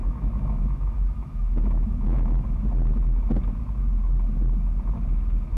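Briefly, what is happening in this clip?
2001 Jeep Wrangler TJ's 4.0-litre straight-six running loud through a muffler-back-deleted exhaust as it drives along the trail, a deep steady rumble.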